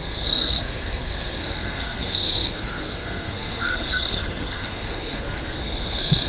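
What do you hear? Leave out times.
Chorus of insects.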